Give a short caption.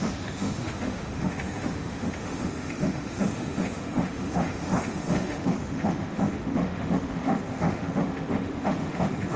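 BR Britannia class 4-6-2 steam locomotive 70013 Oliver Cromwell, a two-cylinder engine, pulling away with its train: rhythmic exhaust beats from the chimney over a steady hiss of steam.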